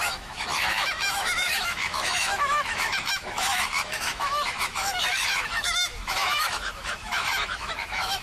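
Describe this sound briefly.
A large flock of flamingos calling, many goose-like honks overlapping without a pause.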